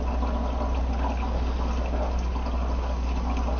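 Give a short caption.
Water circulating through a compost water heater's tank and hoses: a faint, even trickle with small drips, over a steady low hum.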